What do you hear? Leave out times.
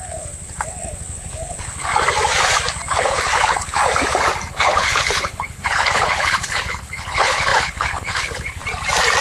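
Water splashing and sloshing in irregular bursts as cut fish pieces are rinsed in a plastic basket in river shallows.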